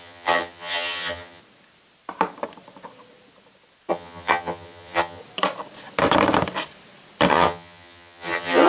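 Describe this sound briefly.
Hands handling GoPro accessories and packaging on a wooden desk: a string of separate clicks, taps and knocks as a rubber protective sleeve is handled and parts are set down.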